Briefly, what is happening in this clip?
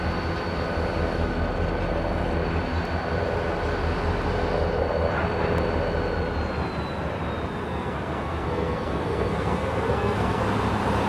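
Reading & Northern diesel locomotive running at low speed while switching, its engine giving a steady low hum.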